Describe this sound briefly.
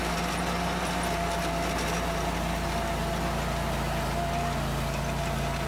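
Ditch Witch compact tracked trencher, its engine running steadily under load while the digging chain cuts a trench through the soil.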